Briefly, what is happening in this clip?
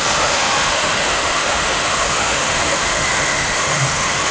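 Handheld hair dryer running steadily, a constant rush of air, blowing on a wet dog's fur.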